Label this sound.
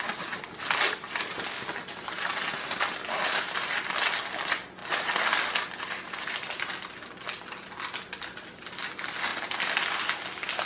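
paper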